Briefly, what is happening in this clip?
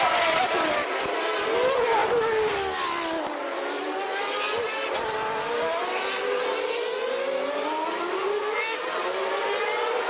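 Formula One cars' high-revving racing engines passing one after another, each engine note rising as the car accelerates and dropping in pitch as it goes by, several cars overlapping.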